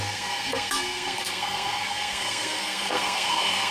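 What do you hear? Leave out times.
Countertop blender running steadily, blending raw potatoes, onion and eggs into a smooth batter.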